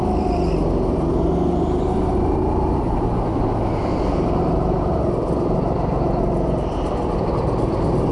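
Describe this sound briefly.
Go-kart engine running hard and continuously, its pitch rising and falling as the kart speeds up and slows down.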